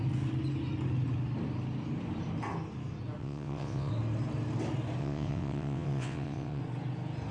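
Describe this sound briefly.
Steady low mechanical rumble.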